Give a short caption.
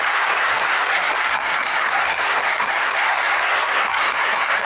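Large stadium crowd applauding, thousands of hands clapping at once in a steady, loud wash.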